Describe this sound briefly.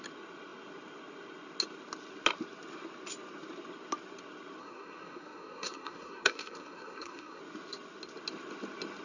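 Metal spoon and chopsticks clinking and tapping against a glass mixing bowl while shredded daikon is seasoned and tossed: scattered light clicks throughout.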